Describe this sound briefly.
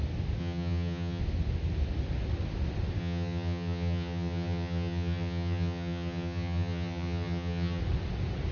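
River water rushing through a narrow rock gorge: a steady, unbroken rushing hiss.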